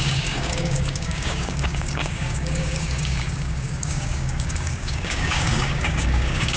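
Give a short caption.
Cats crunching dry kibble: irregular small crunches and clicks over a low steady rumble.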